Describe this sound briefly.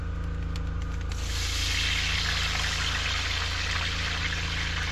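Wood fire burning in a brick hearth under a frying pan and kettle, with scattered small crackles.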